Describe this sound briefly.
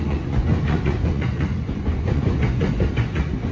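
JR 209 series 2200 (B.B.BASE) electric train running past close by, wheels clacking rhythmically over rail joints.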